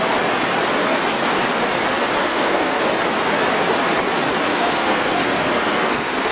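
Fast, swollen floodwater rushing, a steady even noise of a turbulent current.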